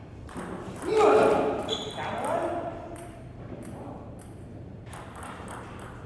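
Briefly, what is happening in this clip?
Celluloid-style table tennis ball clicking in sharp, scattered pings as it is bounced on the table and paddle in a large hall.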